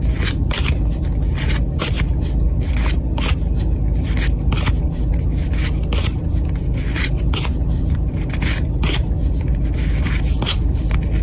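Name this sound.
trading cards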